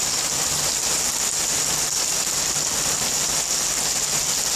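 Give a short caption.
Garden sprinkler spraying water, a steady high hiss with fine pattering of spray landing on ice-coated branches and snow.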